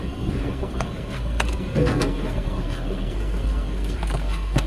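Car driving slowly, heard from inside the cabin: a steady low rumble with scattered light clicks and rattles.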